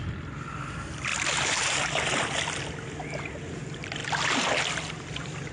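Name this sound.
water splash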